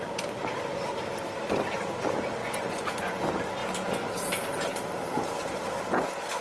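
Airport terminal ambience heard from behind the glass: a steady mechanical hum with a faint whine, broken by scattered clicks and knocks, the loudest about five and a half seconds in.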